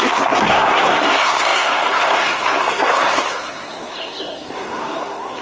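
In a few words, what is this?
swimmer splashing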